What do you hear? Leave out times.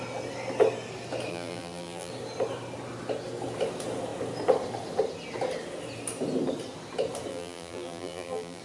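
Wooden gear mechanism of an owl automaton working as the owl's head turns.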